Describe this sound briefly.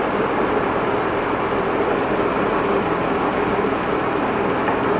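Steady, unbroken background noise: an even hiss with a faint low hum, as from a machine running in the room, with no distinct knocks or strokes standing out.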